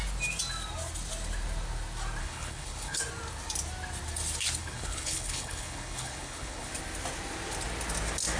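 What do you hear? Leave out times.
Snap-off utility knife scraping and cutting through thin cardboard.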